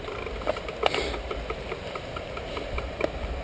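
Bicycle clicking and rattling as it rolls over a rough path onto a wooden-plank footbridge, with irregular knocks and a sharper thump about three seconds in. A low, gusting rumble of wind on the microphone runs underneath.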